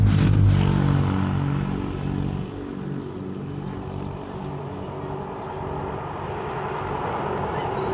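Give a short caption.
A flock of domestic geese honking and calling on the water. Several low rumbles swell up and fade over the top.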